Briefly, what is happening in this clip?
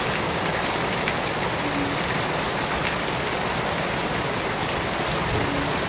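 Shallow water flowing and splashing over a muddy, leafy bed: a steady, even splashing.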